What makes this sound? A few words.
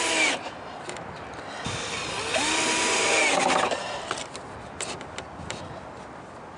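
cordless drill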